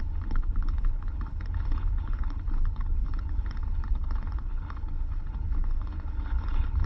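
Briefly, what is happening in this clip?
Suzuki Jimny driving over a rough dirt road.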